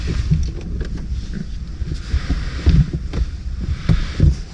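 Handling noise inside a pickup truck's cab: clothing and gear rustling with several dull thumps over a low rumble as the occupants shift to get out.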